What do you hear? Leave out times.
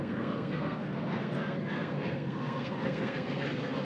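Unlimited hydroplanes racing past at speed.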